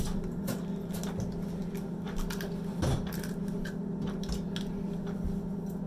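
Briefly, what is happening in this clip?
A hard-shelled brown egg being cracked.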